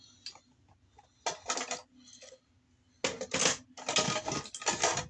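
Hard objects clattering and rattling as they are rummaged through and handled, in a short cluster about one and a half seconds in and a longer run of clatter from about three seconds in.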